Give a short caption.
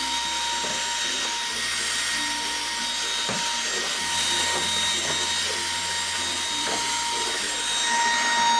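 Shark IONFlex DuoClean cordless stick vacuum running steadily on a hard floor, a constant motor whine over airflow noise.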